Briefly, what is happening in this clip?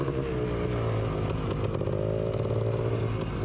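Honda TRX250R's two-stroke single-cylinder engine running under load on the trail, its pitch rising and falling with the throttle.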